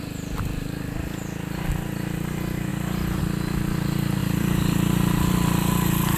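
An engine approaching: a steady low drone with a fast, even pulse, growing louder throughout.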